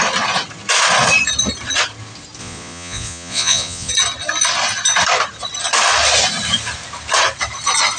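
Plastic crates full of glass soda bottles being set down and stacked, the bottles clinking and clattering with each crate. The clatters come irregularly, every second or two, the loudest near the start.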